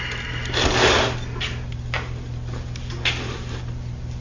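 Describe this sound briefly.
Handling noise from hands working at the chassis and camera: scattered short rustles and light knocks, over a steady low hum.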